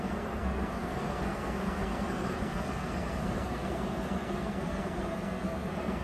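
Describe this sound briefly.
Rubber-tyred Sapporo Subway Toho Line train heard from inside the car, running steadily through the tunnel: a constant low rumble with a steady hum over it.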